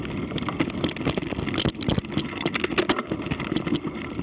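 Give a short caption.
Mountain bike rolling over a dirt singletrack: steady tyre and wind noise with frequent clicks and knocks as the bike rattles over bumps.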